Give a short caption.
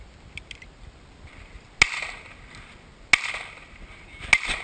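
Handgun shots fired one at a time.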